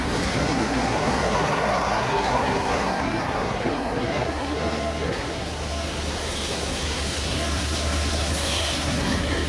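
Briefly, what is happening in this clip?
Diesel-hauled train passing close by at speed.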